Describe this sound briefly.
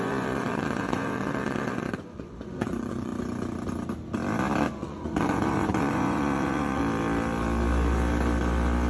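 Two-stroke Vespa scooter engine running steadily at road speed.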